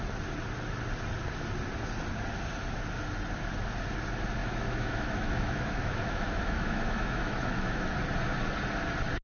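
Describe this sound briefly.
Steady machinery hum and noise of a pumped-storage hydroelectric plant's underground halls, with a few steady low and mid tones.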